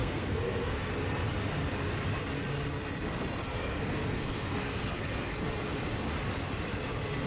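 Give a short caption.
BNSF double-stack intermodal freight train rolling past, its cars rumbling steadily over the rails.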